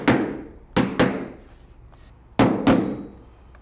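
Claw hammer driving finishing nails into a wooden stair nosing: a quick run of four blows, a pair about a second in, and another pair about two and a half seconds in, with a thin ring between blows.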